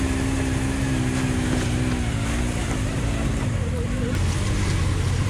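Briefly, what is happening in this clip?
Side-by-side UTV engine running under load as it crawls over rocks and through water, its pitch rising and falling with the throttle over a constant low rumble.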